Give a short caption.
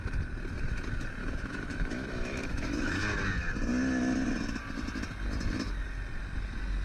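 Dirt bike engine running under a rider over rough grassy ground, its revs rising and falling as the throttle is worked, with a low rumble beneath.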